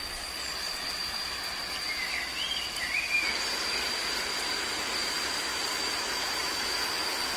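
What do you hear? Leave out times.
Outdoor ambience: a steady rushing noise.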